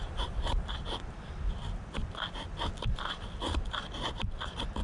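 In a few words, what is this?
knife on wood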